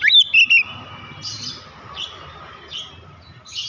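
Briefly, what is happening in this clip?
Male Oriental magpie-robin (kacer) singing.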